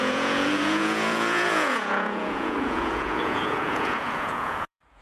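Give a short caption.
Car engine revving hard as the car accelerates away.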